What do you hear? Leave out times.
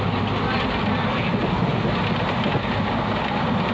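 Steady running noise of a moving Indian Railways passenger train, heard from inside the coach: the wheels rolling on the rails and the coach rattling, with no breaks.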